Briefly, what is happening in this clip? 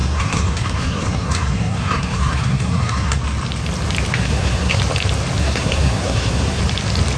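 Chicken and onions sizzling in oil in a sadj over a wood fire: a steady frying hiss with scattered sharp clicks and crackles.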